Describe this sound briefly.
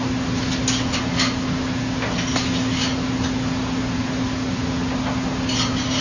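Scarlet macaw climbing down the outside of its cage.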